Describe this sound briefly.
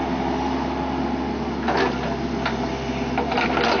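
Kubota KX71-3 mini excavator's diesel engine running steadily under digging load, with repeated scrapes and knocks as the bucket digs into soil and stones in the trench.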